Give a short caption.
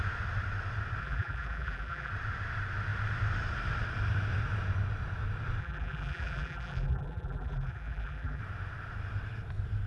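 Wind buffeting a paraglider harness-mounted camera's microphone in steady soaring flight.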